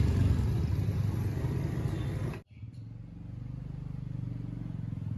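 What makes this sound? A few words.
engine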